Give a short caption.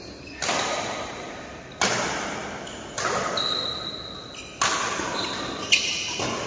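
Badminton rally.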